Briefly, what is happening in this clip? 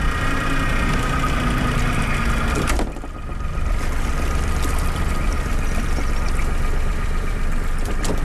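A small fishing boat's outboard motor running as the boat motors a short way off from a drifting float.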